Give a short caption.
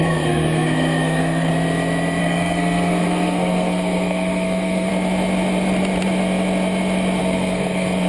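Kawasaki Ninja 250R's parallel-twin engine running under way at fairly steady revs, heard from a bike-mounted camera with steady wind rush.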